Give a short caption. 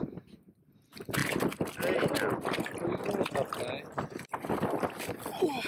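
Indistinct voices talking.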